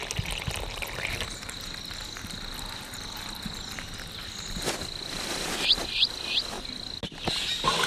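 A steady high insect drone, with water trickling and splashing as it is poured from a dried areca palm sheath. Three quick rising chirps come about two-thirds of the way in, and a few louder knocks and splashes near the end.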